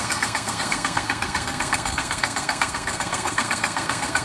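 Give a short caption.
Small diesel engine of a four-wheel boom lift running steadily with a fast, even chugging, powering the hydraulics while the lift's outrigger legs fold up.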